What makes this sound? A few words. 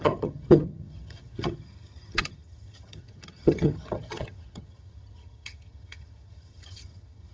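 hand tools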